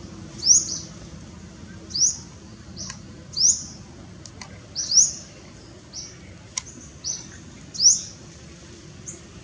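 A bird chirping repeatedly: short, high, rising chirps every second or so, some in pairs. A couple of sharp clicks come in the middle.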